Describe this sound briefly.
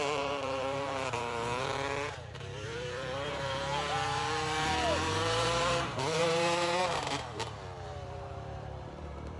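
Dirt bike engine revving hard and falling back, its pitch sweeping up and down with the throttle as the bike spins and slides through snow.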